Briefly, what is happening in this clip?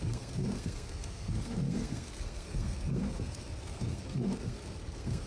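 Heavy rain beating on a car.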